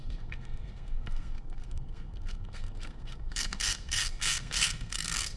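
Canon Dial 35's clockwork spring-motor winding grip being turned by hand against its ratchet. Light clicks at first, then a run of about six short ratcheting bursts in the last two seconds, the last one longest.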